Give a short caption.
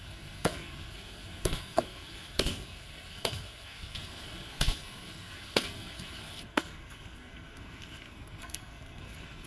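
Wood chopping.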